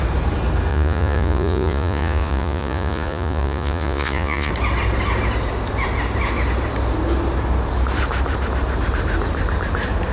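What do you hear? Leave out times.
Small birds chirping on and off over a low steady rumble.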